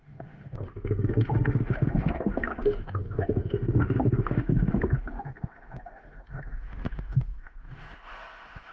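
Muffled underwater noise picked up by a submerged camera: a dense crackle of small knocks and rubbing for several seconds, then one sharp knock a couple of seconds before the end.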